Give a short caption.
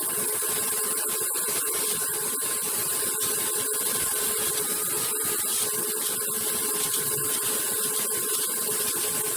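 Lego two-cylinder vacuum engine running steadily in third gear through a Lego three-speed manual transmission: a continuous mechanical whir over the steady drone of the vacuum cleaner suction that drives it.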